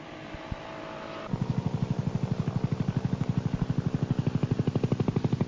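A machine running with a fast, even throb of about ten pulses a second, starting abruptly about a second in over a fainter hum.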